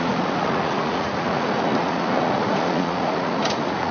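Steady road traffic noise from vehicles passing on a nearby road. About three-quarters of a second before the end there is one short, sharp click, which fits the car's door latch being opened.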